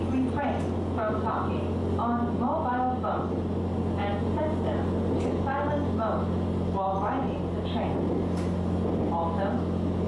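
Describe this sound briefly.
Steady low hum of a JR Hokkaido H100 DECMO electric-drive diesel railcar, its engine-generator heard inside the passenger cabin, with a voice speaking over it.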